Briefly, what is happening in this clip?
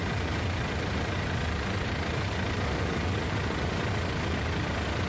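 Steady helicopter noise in flight: a loud, even low drone from engine and rotor, with a thin high whine held over it.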